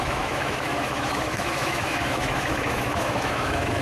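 Motorbike engine running steadily at low speed, a low hum under even wind noise on the microphone.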